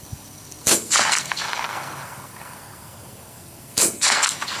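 Two shots from a Colt Stagecoach .22 LR rifle, about three seconds apart. Each sharp crack is followed within half a second by a few fainter, sharp after-sounds.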